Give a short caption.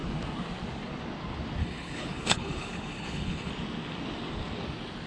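Wind rumbling on the camera's microphone, a steady low buffeting noise.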